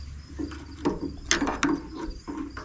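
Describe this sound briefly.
Scattered clicks, taps and scrapes of metal on the starter solenoid terminals of a 1947 Case VAC tractor as it is jumped by hand, with no cranking: the starter is getting no connection, and the owner suspects a bad starter.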